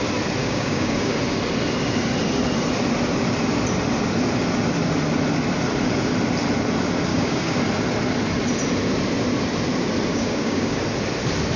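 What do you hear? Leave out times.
Steady rumble and hum of a New York City subway train, heard from inside an R160 car with another train on the next track.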